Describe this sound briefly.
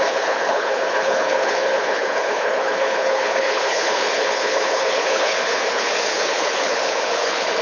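O scale model train running on the layout's track: a steady whir and rumble from the locomotive motor and the wheels on the rails.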